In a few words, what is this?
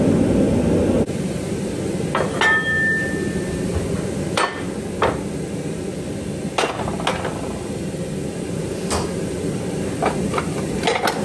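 forge and metalwork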